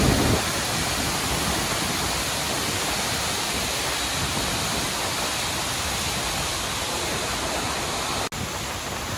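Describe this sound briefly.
The Rhine Falls: a steady, loud rush of falling water.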